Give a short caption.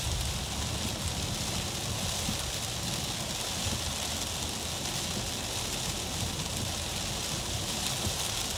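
Heavy rain on a car's roof and windshield, heard from inside the cabin while driving, with a steady low road and engine rumble and tyres hissing on a wet road.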